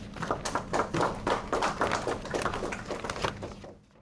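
Applause in a lecture hall: many hands clapping irregularly, thinning out and stopping near the end.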